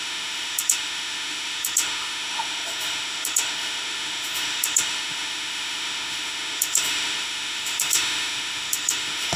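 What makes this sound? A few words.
computer mouse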